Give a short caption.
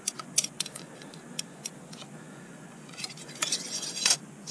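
Small metallic clicks, taps and scraping as a muzzleloader rifle and its ramrod are handled.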